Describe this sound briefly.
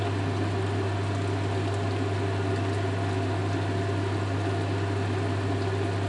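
A kitchen appliance's steady low electrical hum with a fan-like whir, level and unchanging.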